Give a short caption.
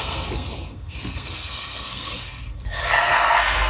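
A woman's faint, slow breathing: three audible breaths, each a soft rush of air, as she moves through a yoga vinyasa into downward dog.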